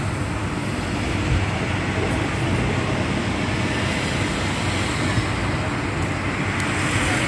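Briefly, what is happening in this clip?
Steady low rumble of distant city traffic.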